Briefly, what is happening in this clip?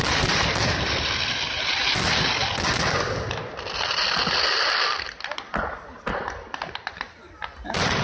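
Aerial fireworks shells bursting in quick succession: many sharp bangs over a near-continuous crackle.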